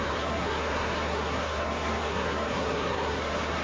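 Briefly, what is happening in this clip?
Cessna 152's four-cylinder Lycoming O-235 engine and two-blade propeller running steadily in flight, heard from inside the cockpit as a constant drone with no change in pitch.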